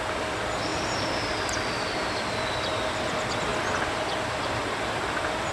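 JR E493 series train rolling slowly toward a station stop, a steady running noise with a steady hum, and birds chirping. A thin high whistle falls slowly in pitch about half a second in, and the sound drops out for an instant near the end.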